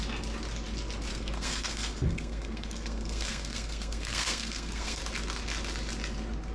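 Small plastic packaging bag crinkling in irregular bursts as it is handled and opened, with one soft thump about one and a half seconds in.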